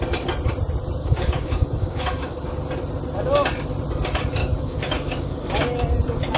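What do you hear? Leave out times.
Truck-mounted borewell drilling rig running.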